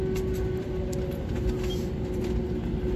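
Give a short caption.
Cabin noise of an Airbus A320neo rolling out on the runway just after landing, with its ground spoilers deployed: a loud steady rumble from the engines and the wheels on the runway, with a steady low engine hum and a few scattered clicks.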